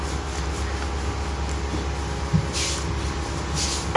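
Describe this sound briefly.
A few short knocks as a wooden rolling pin and roti dough are handled on a marble slab.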